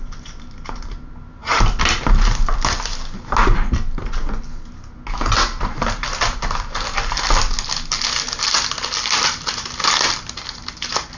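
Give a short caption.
Plastic wrapping on a box of hockey trading cards crinkling and tearing as it is ripped open by hand, after a few light knocks of cardboard boxes being set down.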